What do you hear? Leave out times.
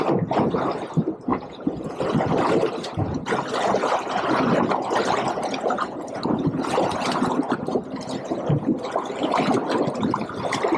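Ocean waves slapping and splashing against the hull of a drifting fishing boat, an irregular, continuous sloshing.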